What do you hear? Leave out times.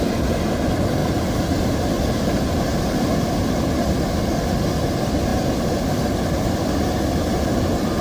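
Steady, unbroken rush of flowing river water, deep and even throughout.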